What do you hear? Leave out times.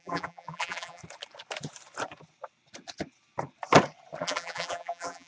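Cardboard card boxes and foil-wrapped trading card packs handled on a tabletop: scattered taps, knocks and rustles.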